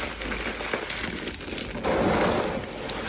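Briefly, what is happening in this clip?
Hands crushing and crumbling chalk, pressed blocks of reformed gym chalk mixed with school chalk sticks. It is a continuous run of crunching and crackling.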